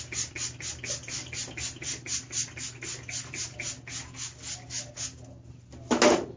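Pump spray bottle of leave-in conditioner misting onto hair in quick repeated sprays, about four a second, stopping about four and a half seconds in. One brief louder noise follows near the end.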